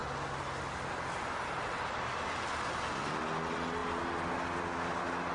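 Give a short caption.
Dense city street traffic: a steady hum of engines and tyres from many cars.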